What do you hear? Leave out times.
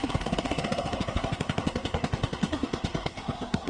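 Kawasaki FE350D single-cylinder petrol engine running with its firing pulses clearly heard.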